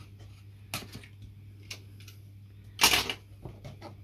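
Utility knife slitting the tape seals on a cardboard box: a few light clicks and cuts, then one louder, brief crackle about three seconds in.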